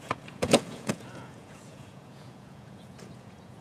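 Thuds of a soccer ball being handled and struck in goalkeeper practice: three sharp thumps within the first second, the middle one loudest, then a faint knock about three seconds in.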